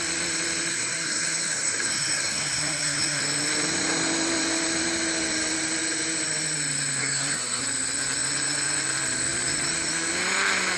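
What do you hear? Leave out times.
Home-built quadcopter's electric motors and propellers whining in flight, heard from its onboard camera. The pitch rises and falls again and again with the throttle.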